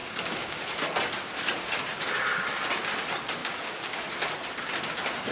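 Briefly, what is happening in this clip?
Metal sockets and hand tools clinking and rattling in quick irregular clicks as someone rummages through a socket set to find the right size.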